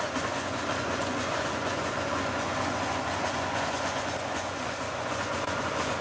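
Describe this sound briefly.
Heavy machinery running steadily, with a few knocks.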